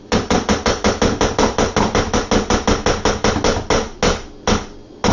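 The metal head of a stick blender knocking against the side of a mixing bowl of soap batter, a rapid run of sharp knocks at about five a second, slowing to a few separate knocks near the end. The blender is not running.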